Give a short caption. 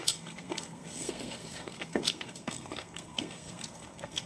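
Close-up eating sounds of chicken biryani eaten by hand: chewing and mouth noises with many short sharp clicks.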